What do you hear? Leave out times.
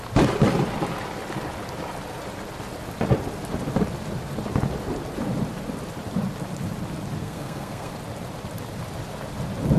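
Thunderstorm.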